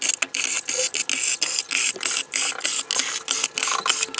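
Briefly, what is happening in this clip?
Screwdriver backing the screws out of a TV's plastic back cover: a fast run of ratcheting clicks and knocks.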